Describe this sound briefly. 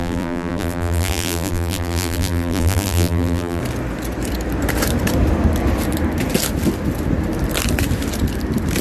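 A motor vehicle running.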